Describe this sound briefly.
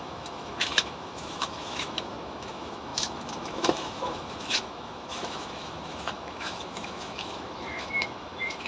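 Weeds being pulled up and bundled by gloved hands: leaves rustling and stems snapping, heard as irregular sharp crackles and snaps over a faint background.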